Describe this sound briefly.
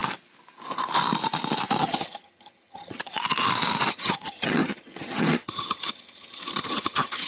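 Close-miked eating.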